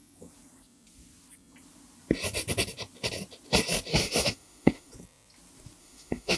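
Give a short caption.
Pentel PG5 mechanical pencil writing cursive on lined paper.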